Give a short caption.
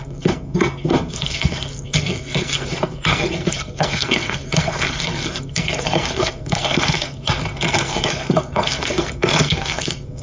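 A metal spoon tapping, clinking and scraping against a mixing bowl while stirring thick pumpkin pie filling.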